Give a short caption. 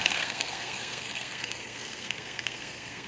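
N scale model train running past close by, its wheels making a fast run of fine clicks and a rattle on the track.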